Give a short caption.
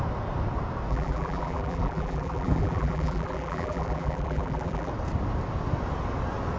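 A city bus pulls away with its engine running, fading into steady street traffic noise.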